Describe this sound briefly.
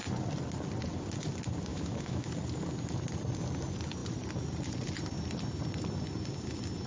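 Wood fire crackling in a fireplace.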